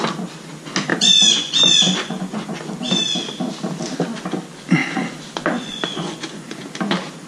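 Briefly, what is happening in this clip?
Clicks and knocks of hand work on the car's front-end parts, with a few short, high squeaks that fall in pitch.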